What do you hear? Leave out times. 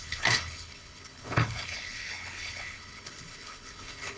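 Hand kneading and squeezing wet minced-beef mixture in a glass bowl: a soft squelching hiss with sharp knocks of hand and bracelets against the glass.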